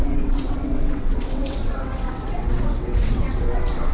行天宮, Taipei City - Walking in the temple
Walking in the temple, Environmental sounds
Binaural recordings